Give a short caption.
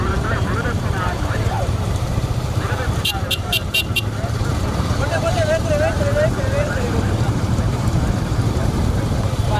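Motorcycle engines running at low speed beside racing bullock carts.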